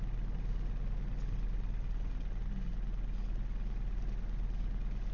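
Four-ton truck's diesel engine idling steadily, heard from inside the cab.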